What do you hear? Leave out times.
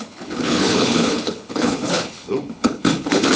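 Scissors slitting the packing tape along a cardboard box's seam.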